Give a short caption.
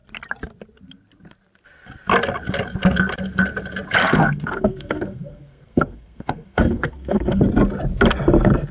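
Muffled water sloshing with scraping knocks and clicks, heard through the underwater camera, coming in uneven bursts that drop abruptly to near quiet a couple of times.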